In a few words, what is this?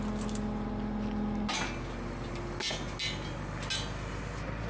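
crane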